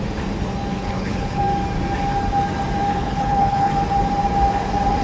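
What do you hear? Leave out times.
Siemens GTO-VVVF traction inverter and motors of a C651 MRT train whining over the rumble of the carriage: a steady whine.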